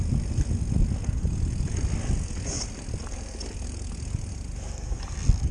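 Electric mountain bike riding over a dirt singletrack: a continuous uneven rumble of tyres and frame over the bumpy trail, with scattered rattles and a sharp knock about five and a half seconds in.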